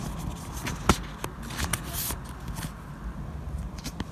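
Pokémon trading cards being handled and shuffled: faint scattered clicks of card on card, with a brief rustle about two seconds in.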